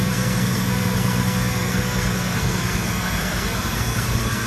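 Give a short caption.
Heavy diesel engine running steadily, a low even hum with no change in pitch.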